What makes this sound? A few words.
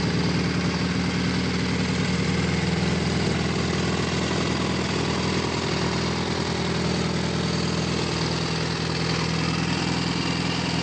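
motorcycle engine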